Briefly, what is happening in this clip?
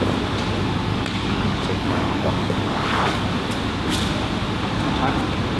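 Grappling on a mat: gi fabric rustling and bodies shifting, with a few short knocks.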